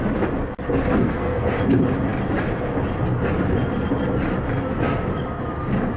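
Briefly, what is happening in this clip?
Tram running on street track, heard from the driver's cab.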